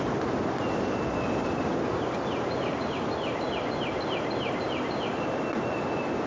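A songbird singing a run of about ten quick down-slurred high notes, with a thin steady whistle before and after it, over a steady background hiss. A single sharp click sounds near the end.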